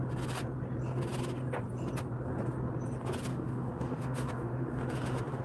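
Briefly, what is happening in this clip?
Round metal cookie cutter pressed repeatedly through soft dough onto a wooden board, giving several faint taps and scrapes, over a steady low hum.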